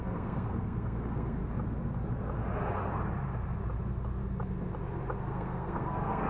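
Honda Civic Si's K20Z3 2.0-litre four-cylinder engine and tyre noise heard from inside the cabin, a steady low hum as the car slows to a near stop.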